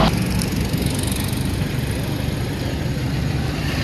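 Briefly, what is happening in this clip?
Outdoor traffic noise.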